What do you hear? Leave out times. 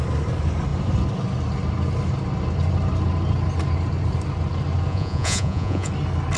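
A boat's motor running steadily at a low, even hum.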